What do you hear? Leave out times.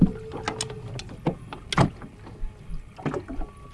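Small waves slapping against a boat hull in irregular knocks.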